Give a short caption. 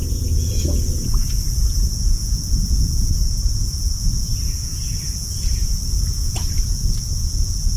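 A steady high-pitched chorus of insects, with low wind rumble on the microphone.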